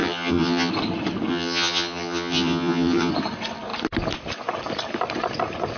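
Mutton frying in masala in an aluminium pressure cooker on high heat, sizzling with sharp, irregular crackles.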